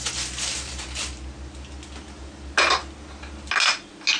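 Wooden blocks of a perpetual desk calendar being handled: soft rustling at first, then three sharp clacks of the blocks knocking together and against their stand in the last two seconds.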